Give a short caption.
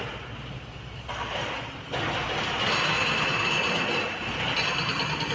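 Hydraulic rock breaker on an excavator hammering rock in fast, even blows.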